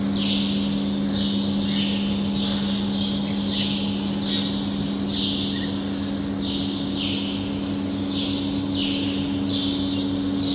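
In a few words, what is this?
bird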